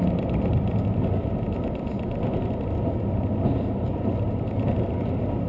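Diesel limited-express train running, heard from inside the passenger car: a steady low rumble of engine and running gear.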